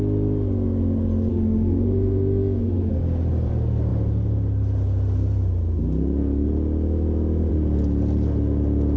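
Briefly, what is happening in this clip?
Polaris RZR side-by-side's engine running under throttle, rising and falling in pitch several times as the machine is driven along a rough trail.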